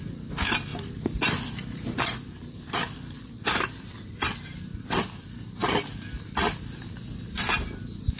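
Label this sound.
knocking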